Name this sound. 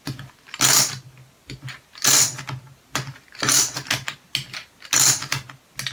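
poker chips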